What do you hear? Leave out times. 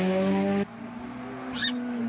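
Rally car engines revving hard.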